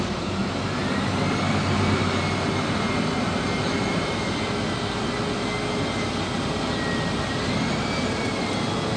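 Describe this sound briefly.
PAZ 320414-14 bus on the move, heard from inside the cabin: steady engine and road noise, with a thin whine that rises and falls in pitch.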